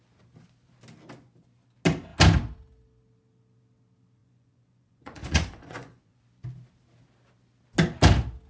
Door Open & Close 1 (On-Axis)
Recording of a door being opened and closed, and then opened and closed again. Very slight footsteps (on carpet) can be heard. The microphone (Sennheiser MKH-50) was intentionally placed about 5 feet away from the door so as to capture some of the natural room sound/reverb (which is very subtle). I have another recording available of the exact same door and mic setup, but aimed slightly off-axis to capture just a bit more room sound.
Recorded into a Tascam 208i audio interface and into Adobe Audition. Very minor processing (low-cut at 80Hz to remove low-freq rumble).
clean, door, close, wooden, metal, handle, open, space, repeat, opening, doorknob, shut, foley, office, dry, closing